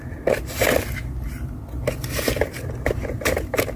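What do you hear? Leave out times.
Loose garden soil crunching and crackling as a toy excavator's plastic bucket scrapes and scoops into a dirt mound. Irregular sharp clicks and taps are scattered throughout.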